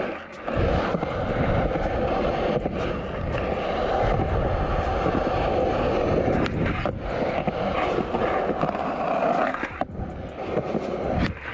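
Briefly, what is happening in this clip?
Skateboard wheels rolling steadily over smooth concrete.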